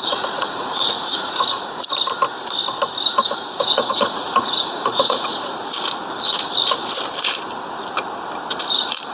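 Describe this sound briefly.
Small birds at a sunflower-seed feeder: repeated short high chirps, over a steady run of sharp clicks and taps from beaks pecking and cracking seeds on the tray and perch.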